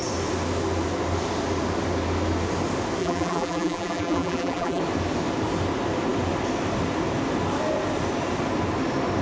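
Automated plastic-film production machine running: a loud, steady mechanical din with a low hum underneath.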